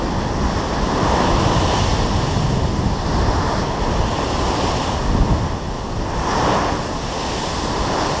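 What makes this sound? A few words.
ship bow wave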